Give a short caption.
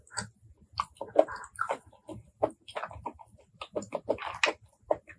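Close-miked eating sounds of shellfish (blood cockles and apple snails): chewing, with a quick, irregular run of short clicks and mouth noises.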